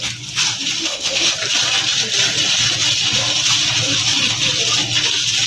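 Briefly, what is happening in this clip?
A plastic glove crinkling and soft, oiled dough squishing as the dough is pinched off and rolled into balls by hand.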